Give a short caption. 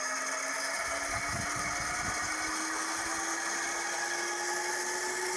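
Small three-phase electric motor on a variable frequency drive, whining and rising steadily in pitch as it spins up a coupled three-phase motor used as a generator.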